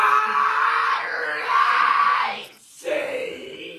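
Young men shouting and screaming in a small room. One held yell at the start turns into rougher screams that stop about two and a half seconds in, then a shorter shout follows.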